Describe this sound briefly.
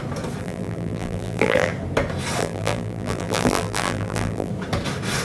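Hands opening a trading-card hobby box and pulling out its foil packs.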